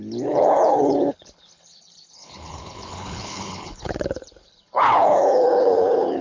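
Cougar calls: a yowling call that rises and breaks off about a second in, a breathy hiss, a short growl, then a loud call that starts high and falls in pitch.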